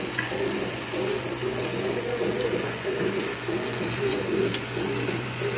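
Plantain slices and potatoes deep-frying in hot oil, a steady sizzle. A couple of light clicks come as a utensil moves the slices in the pan.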